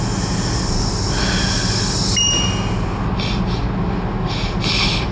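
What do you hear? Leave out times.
A man breathing and sniffing.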